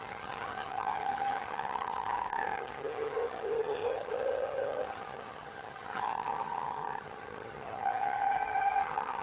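Albatrosses calling at a nesting colony: a string of drawn-out, buzzy calls, some overlapping, with a lower pulsing call that rises in pitch around the middle.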